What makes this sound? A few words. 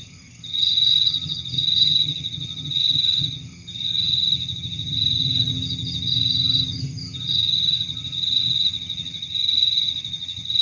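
cricket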